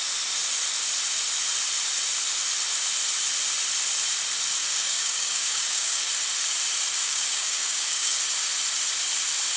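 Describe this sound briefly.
Water spraying under pressure from a leaking pipe: a steady, high-pitched hiss.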